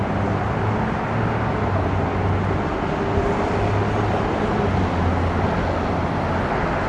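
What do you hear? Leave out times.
Steady outdoor engine noise, a continuous rushing hum.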